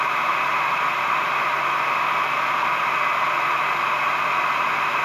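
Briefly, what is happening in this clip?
Heat gun running on its cool setting, a steady blowing hiss of fan and air that does not change, directed at the engine's cooling-flap thermostat.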